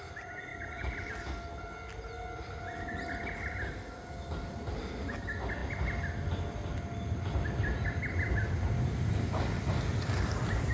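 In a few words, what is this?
lesser cuckoo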